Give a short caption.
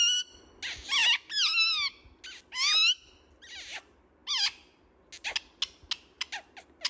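Rose-ringed parakeet calling.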